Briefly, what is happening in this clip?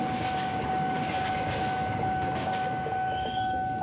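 Level crossing warning alarm sounding a steady pulsing tone throughout, while an electric commuter train (KRL) passes through the crossing, its wheels clattering over the rails.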